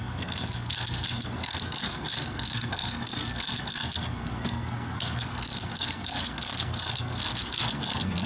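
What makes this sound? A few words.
spray bottle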